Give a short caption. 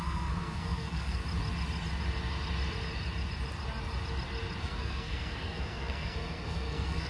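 Airbus A330neo's Rolls-Royce Trent 7000 turbofans at takeoff thrust.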